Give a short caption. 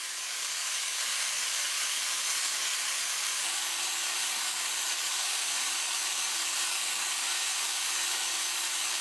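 CNC router spindle running a 90-degree half-inch V-bit at 25,000 RPM and V-carving high-density sign foam: a steady high whine over a hiss of cutting.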